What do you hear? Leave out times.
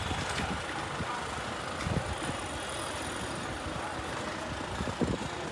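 Steady street traffic noise heard from a moving cycle rickshaw.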